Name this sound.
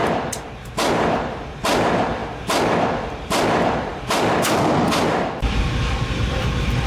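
revolver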